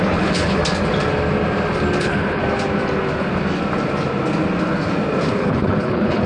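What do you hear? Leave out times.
Inside a moving Scania Citywide LF articulated city bus: a steady engine and drivetrain hum mixed with road noise, with scattered light rattles and clicks from the cabin fittings.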